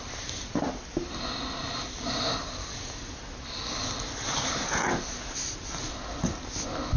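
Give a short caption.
Newborn kitten making faint, wheezy, repeated little cries. Over it come knocks and rustles as towels are handled in a cardboard box.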